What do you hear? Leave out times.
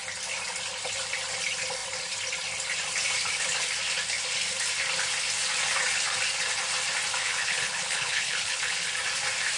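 Vegetable-stuffed chicken wings deep-frying in hot oil in a wok.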